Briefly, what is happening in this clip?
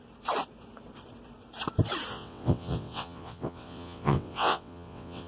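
Blue painter's tape being pulled off its roll and pressed around a stacked wood blank: faint, scattered short rasps and rubs.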